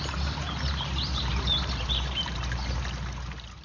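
Several birds chirping faintly in quick, short notes over a steady outdoor hiss and low rumble, all cutting off abruptly near the end.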